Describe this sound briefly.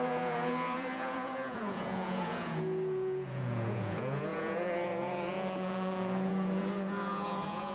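Racing cars' engines running hard during an ice-track heat, the pitch rising under acceleration and dropping again as they lift off for the corners, over and over.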